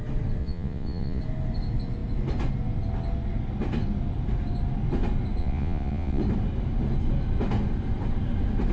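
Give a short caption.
Meitetsu 3100-series electric train running.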